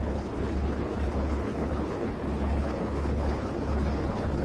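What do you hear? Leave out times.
Wind buffeting the microphone over the steady wash of waves and surf.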